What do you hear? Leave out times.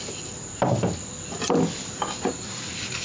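Crows cawing in short runs of three or four calls, repeated throughout, over kitchen handling noises: scattered sharp clicks and knocks of a spoon and clay pots.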